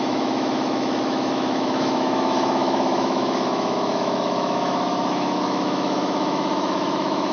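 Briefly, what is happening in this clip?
Steady drone of a machine running, a motor or engine hum made of several steady tones.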